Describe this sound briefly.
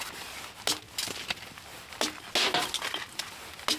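Dead branches snapping and cracking.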